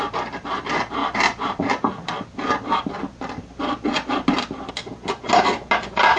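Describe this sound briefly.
Knife blade sawing and scraping through the thin sheet metal of a cookie tin lid.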